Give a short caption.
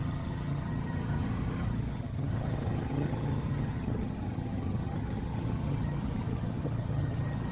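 Yamaha ATV engine running as the quad is ridden along a trail, its pitch rising and falling as the rider speeds up and eases off. The sound changes abruptly several times.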